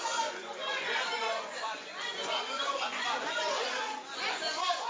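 Ringside crowd chatter: many voices talking and calling out over one another throughout a youth boxing bout.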